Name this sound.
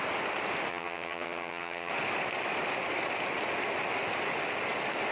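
rain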